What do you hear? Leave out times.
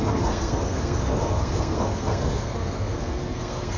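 Train running along the track: a steady heavy rumble.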